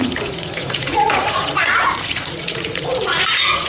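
Catfish pieces frying in hot oil, a steady sizzle, with a few sharp knocks of utensils against the pan or bowl.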